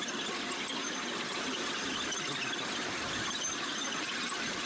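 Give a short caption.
Ride-on miniature railway train hauled by an Intercity 125 miniature locomotive, running along the track with passengers aboard: a steady, loud rolling noise of wheels on rails.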